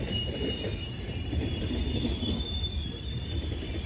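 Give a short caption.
Train rolling past with a steady low rumble and high-pitched wheel squeal.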